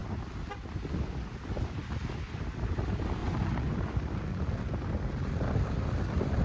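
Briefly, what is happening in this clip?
Wind buffeting the microphone, with road noise from traffic on the wet, snow-covered street underneath.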